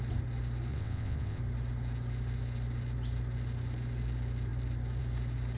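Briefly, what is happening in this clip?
Steady low hum of an egg incubator.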